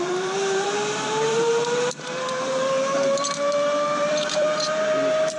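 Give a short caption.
Zip line trolley pulleys running along the steel cable as a rider speeds away, a whine rising steadily in pitch as the trolley picks up speed.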